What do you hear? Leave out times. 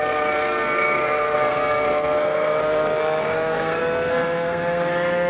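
The Paracoupe ultralight's Kawasaki 340cc two-stroke engine and propeller run with a steady, buzzing drone as the plane flies low overhead.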